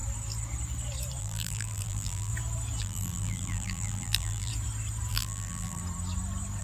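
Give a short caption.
A person chewing boiled chicken picked apart by hand, with scattered small wet mouth clicks, over a steady low rumble and a steady high-pitched whine.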